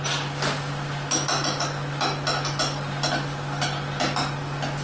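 A spoon clinking and tapping irregularly against a small glass bowl while yeast and sugar are stirred into water, a dozen or so light ticks.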